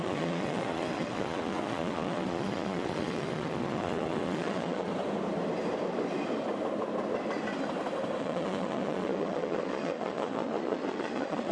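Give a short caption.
Freight train of auto rack cars rolling past close by: a loud, steady rumble of steel wheels on the rails with clickety-clack from the wheels.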